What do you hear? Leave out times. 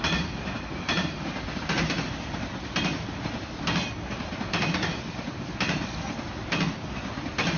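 Freight train cars rolling past at speed.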